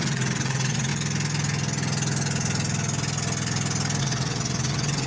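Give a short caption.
Outrigger boat's engine running steadily at cruising speed, a constant low drone with a hiss of water and wind over it.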